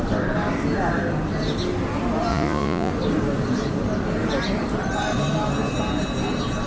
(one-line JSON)
{"title": "Banganga Tank, Malabar Hill, Mumbai, Maharashtra, Inde - Brahmins at work around the tank", "date": "2015-10-07 12:47:00", "latitude": "18.95", "longitude": "72.79", "altitude": "11", "timezone": "Asia/Kolkata"}